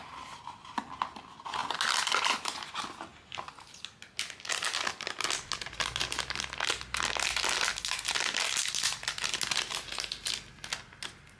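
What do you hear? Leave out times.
Packaging from a blind box being unwrapped.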